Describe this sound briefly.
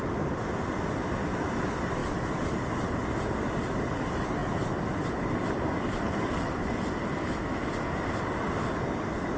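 Rough surf washing over a rocky reef shelf: a steady rush of breaking waves and churning foam.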